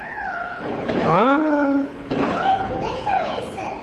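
A young girl's high-pitched, drawn-out voice sounds with no clear words, several long cries whose pitch slides up and down.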